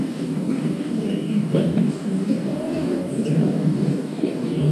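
Birds chirping outdoors, with many short high calls scattered throughout over a steady low background noise.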